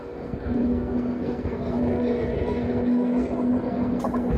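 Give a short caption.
Petrol pump dispensing 95-octane fuel through the nozzle into a car's tank.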